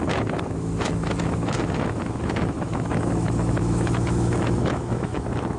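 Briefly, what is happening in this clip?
Engine of an open-cockpit Morgan-replica roadster running on the move, with wind buffeting the microphone.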